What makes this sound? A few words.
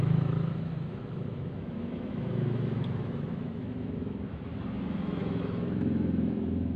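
vehicle engine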